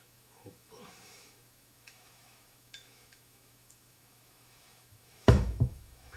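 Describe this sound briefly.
Irregular taps, clicks and knocks of hands assembling open sandwiches on a tabletop while a glass pickle jar is handled.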